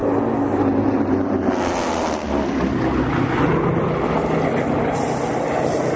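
Airplane engine running loud and steady as an aircraft flies past, its pitch sliding about one and a half to two and a half seconds in.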